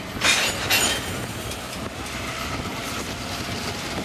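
EMD 567 diesel prime mover of a CN GP9RM locomotive running with a steady low rumble, with two short sharp high-pitched bursts from the train about half a second in.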